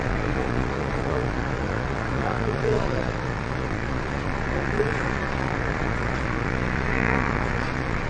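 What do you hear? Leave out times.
Steady background noise with a low hum and faint, indistinct voices.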